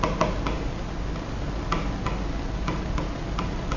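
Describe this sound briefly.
A marker writing on a whiteboard: a run of faint, irregular ticks and taps as the tip makes its strokes, in near silence.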